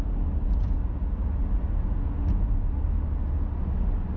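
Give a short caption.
Car driving at steady speed, heard from inside the cabin: a steady low rumble of engine and tyre noise.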